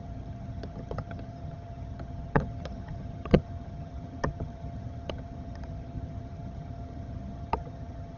neoscenes: corn snow on hat
Toano Mountains, NV, USA, 22 April 2010, ~14:00